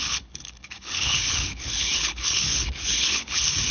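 Mora Bushcraft Forest knife's scandi bevel grinding back and forth on a coarse 240-grit Sigma Power Select II ceramic whetstone. The strokes come about two a second, after a short pause near the start.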